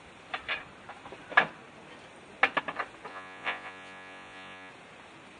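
Plates and bowls being set down on a table, a handful of sharp clinks and knocks, the loudest a little under one and a half seconds in.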